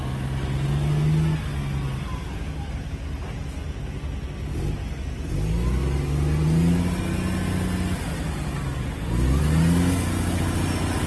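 Caterpillar diesel engine of a 2005 Freightliner M2 daycab truck revved up from idle three times: at the start, about five and a half seconds in, and about nine and a half seconds in. Each time the pitch climbs, holds, then falls back.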